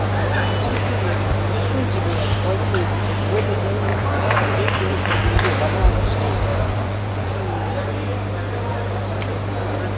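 Indistinct voices and chatter in a large, sparsely filled arena over a steady low electrical hum, with a few light knocks near the middle.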